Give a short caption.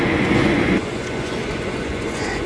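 Airliner cabin noise while taxiing after landing: a steady rush of the jet engines and air, with a low hum and a higher whine.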